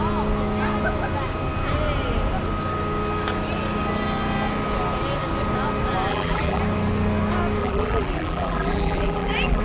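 Swinging boat amusement ride running: a steady machine hum with a constant high whine and a low drone that comes and goes every two to three seconds, with scattered voices of riders over it.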